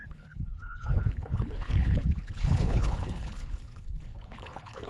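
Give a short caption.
Kayak paddle strokes: the blades swishing and splashing through the water, with a rumble of wind or hull noise on the microphone.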